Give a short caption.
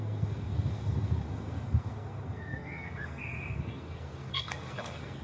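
Lakeside ambience.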